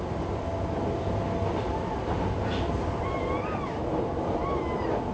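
Running noise of a Yokohama Municipal Subway 3000A car with Mitsubishi GTO-VVVF inverter: a steady rumble of wheels on rail with a held hum, and wavering wheel squeals about halfway through.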